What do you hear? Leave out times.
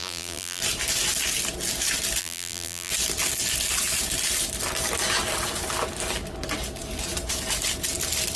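Small plastic bags of diamond-painting drills crinkling and rustling as they are handled and sorted, with many small clicks throughout.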